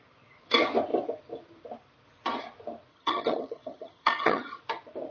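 Metal spatula scraping and clanking against an aluminium wok as sliced angled luffa is stir-fried, in about six separate strokes a second or so apart.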